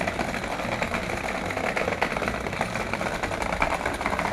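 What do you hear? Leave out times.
Homemade doodle bot, a tin with marker-pen legs shaken by a small vibration motor, rattling steadily as it skitters over paper, its marker tips pecking dots with rapid ticks.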